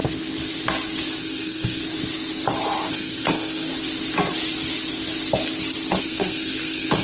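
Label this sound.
frying pan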